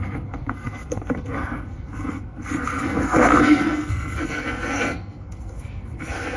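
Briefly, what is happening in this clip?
Intake silencer being screwed by hand onto the threaded port of an air compressor's cylinder head: threads and housing scraping and rubbing as it turns.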